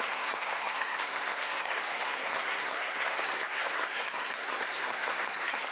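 Crowd applauding with steady, dense clapping.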